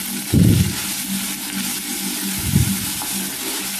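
Chopped onions, tomatoes and curry leaves sizzling in oil in a clay pot while being stirred with a wooden spatula, with two soft thumps, about half a second in and near three seconds.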